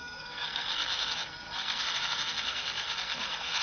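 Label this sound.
RC car motor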